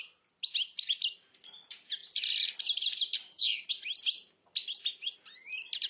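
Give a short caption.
European goldfinch (chardonneret) singing in a cage.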